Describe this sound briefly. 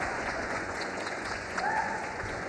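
Arena crowd applauding and cheering a fighter's introduction, the clapping fading steadily.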